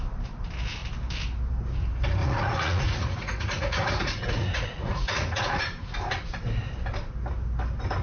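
Scattered clicks, knocks and scraping of tools and equipment being handled in a workshop, with a louder clatter about two and a half seconds in, most likely while a support is set under the car's transmission.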